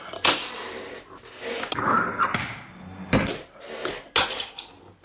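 Fingerboard clacking on a metal rail and wooden desk: several sharp clacks as the board's trucks and tail strike, with a short scrape of the board sliding along the rail about two seconds in.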